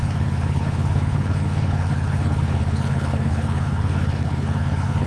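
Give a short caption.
Riding lawn mower's small engine running steadily and loudly at a constant speed.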